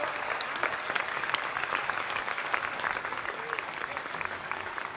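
Audience applauding, many hands clapping together and easing off slightly near the end.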